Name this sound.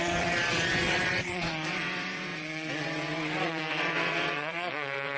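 motorcycle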